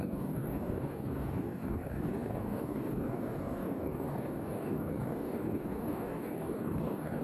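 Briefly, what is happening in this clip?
Kawasaki ZX-6R sport bike riding at speed through curves, its inline-four engine running steadily under heavy wind rush on the microphone.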